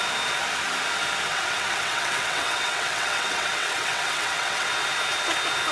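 Steady, even whooshing noise of a fan or blower-like machine, with a faint high steady tone riding over it.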